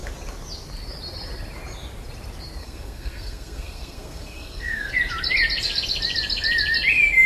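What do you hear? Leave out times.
Several songbirds singing: a busy mix of short chirps and whistled, gliding phrases.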